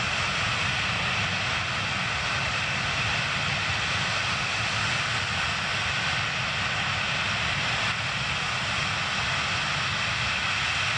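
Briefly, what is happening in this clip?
Antonov An-124-100's four D-18T turbofan engines running steadily on the ground, a constant whine over a low rumble with no change in power.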